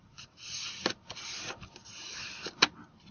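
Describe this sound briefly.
Fingers rubbing and pressing a folded sheet of origami paper flat against a table, setting its creases: several short papery swishes with a few sharp ticks.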